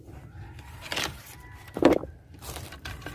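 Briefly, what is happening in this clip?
Rustling and crinkling handling noise.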